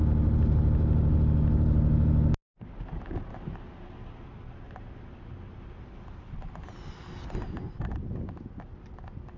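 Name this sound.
truck engine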